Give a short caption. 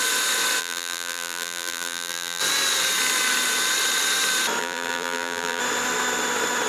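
DeWalt cordless electric chainsaw ripping lengthwise through a long wooden beam: a steady motor whine with the noise of the chain cutting.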